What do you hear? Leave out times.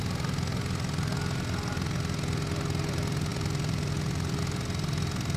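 Fire apparatus diesel engines idling with a steady low hum.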